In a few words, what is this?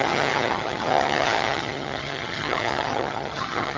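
wind and waves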